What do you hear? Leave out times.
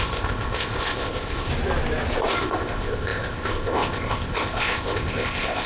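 Cardboard trading-card blaster box being opened by hand and its foil card packs pulled out and handled: a scatter of short paper tears, rustles and foil crinkles.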